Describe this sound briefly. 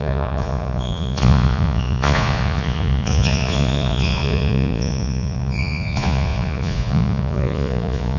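Badminton doubles rally in a large indoor hall: athletic shoes squeak often on the court floor, with several sharp racket hits on the shuttlecock.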